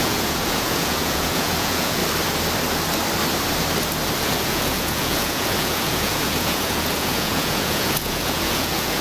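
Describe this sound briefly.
Steady rushing of falling water, a waterfall's constant roar.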